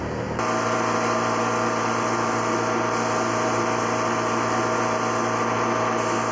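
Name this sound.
spray gun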